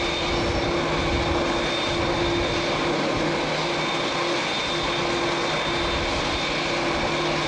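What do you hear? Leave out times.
Boeing 787's Rolls-Royce Trent 1000 turbofan engines at taxi power.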